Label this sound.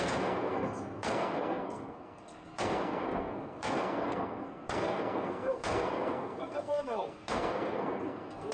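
gunshot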